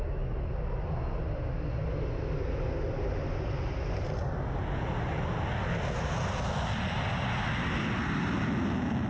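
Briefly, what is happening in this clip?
F-16 fighter jet engines running loud on the runway.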